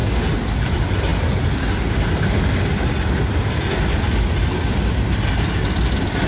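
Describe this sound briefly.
Freight train of open-top gondola cars rolling past.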